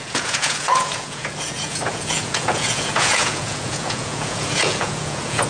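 Irregular light knocks and scrapes of objects being handled, a sharper knock near the end, over a steady low hum.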